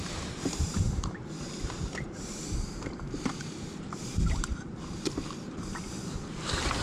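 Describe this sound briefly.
Steady wash of wind and sea on the rocks, with frequent close clicks, rustles and a few thumps from hands handling fishing tackle.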